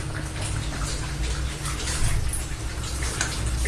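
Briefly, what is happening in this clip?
A Cavalier King Charles Spaniel puppy eating from a stainless steel bowl on a tile floor: scattered wet chewing and licking sounds and small clicks.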